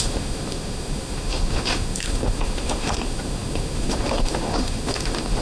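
A person chewing a mouthful of chili cheese rice casserole, with many short, irregular wet mouth clicks.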